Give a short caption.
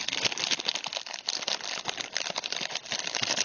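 Thin clear plastic bag crinkling and crackling as hands handle it close to the microphone, a dense run of irregular crackles.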